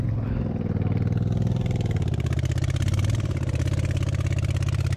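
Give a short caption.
Boat motor running steadily under way, its pitch shifting a little as the boat moves over the water.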